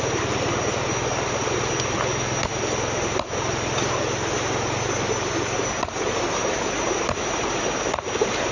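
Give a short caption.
Large knife chopping bone-in raw chicken thighs on a round wooden chopping board.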